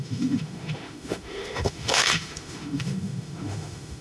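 A dry, dead cedar branch snapping once, about two seconds in, as it is broken off by hand, amid faint rustling of branches.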